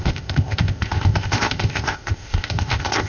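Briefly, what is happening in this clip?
Rapid keystrokes on a computer keyboard typing out a line of text.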